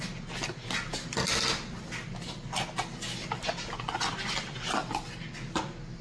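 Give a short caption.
A small cardboard product box being opened and handled.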